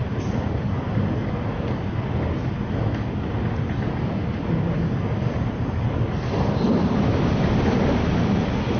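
Steady low rumble on an underground MRT platform behind platform screen doors, a train approaching in the tunnel, growing a little louder in the second half. A short thud about six and a half seconds in.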